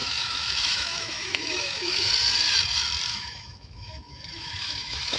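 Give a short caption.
Small electric motor and gearbox of a homemade 1:10 scale RC rock crawler whirring as it crawls over mud, roots and a log, stopping and starting several times as the throttle is let off and applied again.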